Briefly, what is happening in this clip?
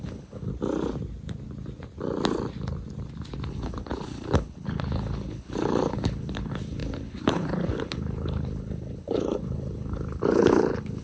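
Kitten purring steadily on a lap.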